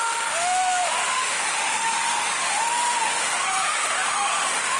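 Large studio audience applauding steadily, with cheering voices rising and falling over the clapping.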